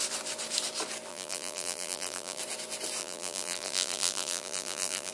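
Small brass wire brush scrubbing the die-cast metal base of a 1968–70 Hot Wheels redline car, a dry scratchy rasp of quick back-and-forth strokes, to clean off corrosion.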